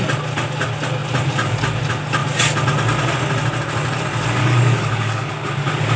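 Steady low engine-like hum, with fast even ticking over it that fades out about halfway through.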